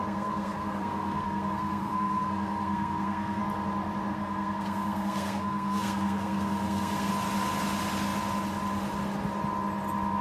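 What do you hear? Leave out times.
Boat lift machinery running as the water-filled caisson rises: a steady hum with a higher steady whine.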